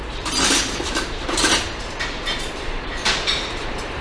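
A fluted metal tray being handled and turned over, giving a few light metallic clinks and knocks.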